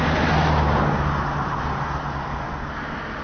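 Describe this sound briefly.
A pickup truck passing close by on the road.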